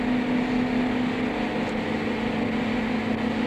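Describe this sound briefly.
Steady mechanical hum of factory packing-line machinery.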